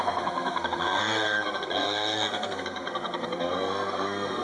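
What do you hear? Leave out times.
Small engine of an Arctic Cat 50 youth ATV revving up and down over and over as it is ridden hard.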